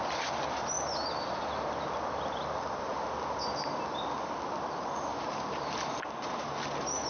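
Footsteps crunching on dry fallen leaves, with a few sharp snaps, while a small bird gives short falling chirps about five times over a steady outdoor hiss.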